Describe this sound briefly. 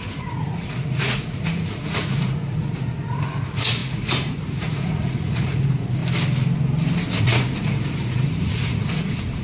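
Clear plastic wrapping film crinkling and tearing as it is pulled off a coil of black drip-irrigation pipe: a string of short crackles.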